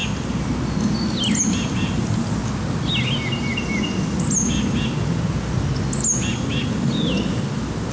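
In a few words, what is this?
bird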